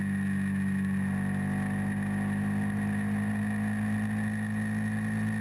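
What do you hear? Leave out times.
Suzuki VX800's V-twin engine running at road speed.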